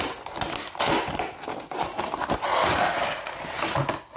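A small cardboard toy box being opened by hand and its clear plastic insert handled: continuous rustling and crinkling with many light clicks and taps, dying away near the end.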